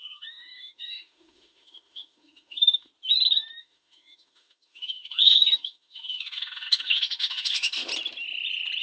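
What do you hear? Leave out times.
Several budgerigars chirping and warbling in a cage.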